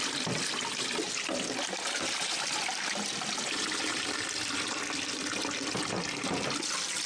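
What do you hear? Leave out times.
Water running from a tap and splashing into a sink.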